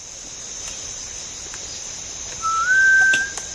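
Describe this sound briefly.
Steady high-pitched drone of forest insects.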